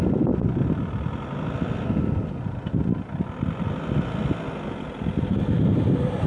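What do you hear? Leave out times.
VW Passat B5 facelift's engine and aftermarket exhaust running with the car standing.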